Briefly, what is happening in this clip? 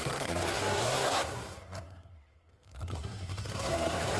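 Demolition derby cars' V8 engines revving hard in repeated surges, the pitch climbing in each before dropping away.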